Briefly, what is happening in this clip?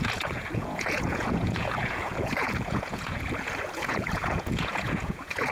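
Sea kayak being paddled.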